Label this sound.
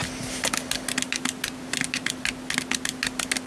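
calculator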